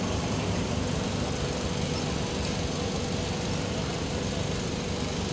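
Steady low rumbling background noise with no distinct events, joined by a faint steady hum from about two seconds in.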